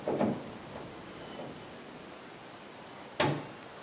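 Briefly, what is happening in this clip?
Vise grips (locking pliers) working a grille stud whose nut has rusted on.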